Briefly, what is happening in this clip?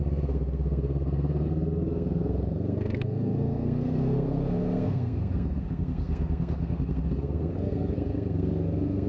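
Honda CBR250RR's parallel-twin engine under way at low speed.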